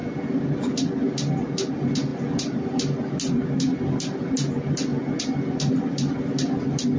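Q-switched Nd:YAG picosecond laser handpiece firing onto the skin of a tattoo, each pulse a sharp snap, in an even series of roughly three a second starting about half a second in. A steady low hum runs underneath.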